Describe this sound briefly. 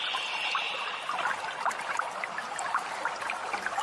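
Water trickling and lapping at a river's edge.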